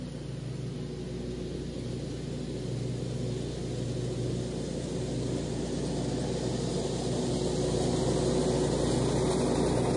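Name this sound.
lawn mower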